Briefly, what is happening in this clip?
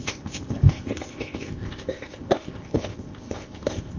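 Two Welsh corgis biting and chewing peeled melon fed by hand: a steady run of short clicks and smacks from their mouths.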